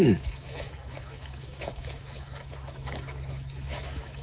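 Insects trilling steadily at one high pitch, with faint scattered rustling ticks. Right at the start comes a brief loud voice sound that falls in pitch.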